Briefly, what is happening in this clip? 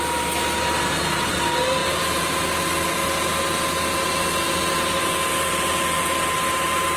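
EZ Path CNC lathe running under constant surface speed while cutting a metal part, its spindle drive whining steadily. The whine shifts pitch in steps several times as the spindle speed changes with the cutting diameter.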